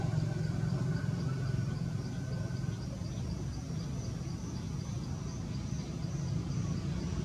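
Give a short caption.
Outdoor background noise: a steady low rumble with a faint, fast-repeating high chirping, like insects, over it.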